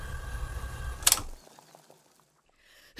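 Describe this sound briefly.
Glass marble shot in a game of marbles.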